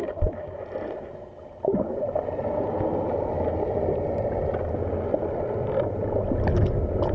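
Muffled underwater water noise picked up by a submerged camera: a sharp knock about one and a half seconds in, then a steady dull rush, with a few faint clicks near the end.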